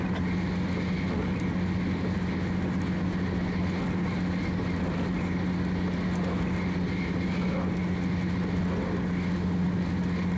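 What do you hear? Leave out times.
Car cabin noise while driving on a wet highway: a steady low engine and road drone with the hiss of tyres on wet pavement.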